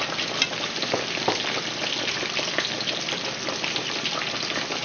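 Swai fish fillets deep-frying in hot oil in a cast iron skillet: a steady crackling sizzle full of fine pops, with one sharper pop about half a second in.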